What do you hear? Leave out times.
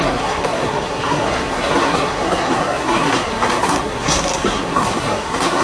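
Passenger train rolling steadily over jointed track and yard switches, its wheels clicking over the rail joints in a clickety-clack under a continuous running rumble.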